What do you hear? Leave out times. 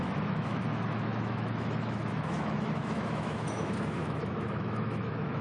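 A steady low engine drone over a constant wash of background noise, with no change in pitch or level.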